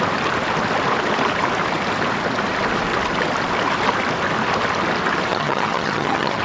種瓜坑溪, 成功里, Puli Township - Brook
Brook
Zoom H2n MS+XY